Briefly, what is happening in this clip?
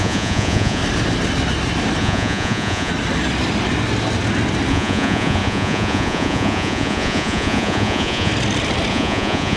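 A freight train of oil tank wagons rolling past, steel wheels clattering over the rail joints.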